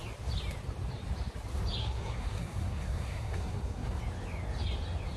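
Birds chirping: a run of short, falling chirps repeated throughout, over a low steady rumble.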